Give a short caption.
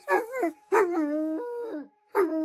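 Black long-coated German Shepherd-type dog (a wolfdog) howling, set off by sirens.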